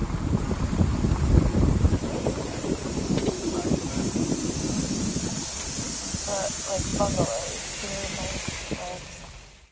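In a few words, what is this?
wind noise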